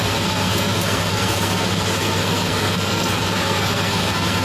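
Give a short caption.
Steady low electrical hum of a running appliance, unchanging throughout, with a few faint light clicks now and then.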